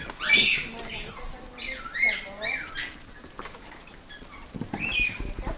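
Japanese macaques calling: a string of short, high squeaks and arched coo calls, several of them overlapping.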